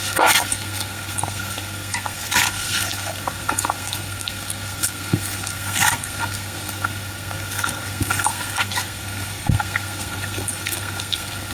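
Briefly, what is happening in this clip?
A young Hamiltonstövare dog biting into and chewing a whole apple, with irregular crunches scattered throughout.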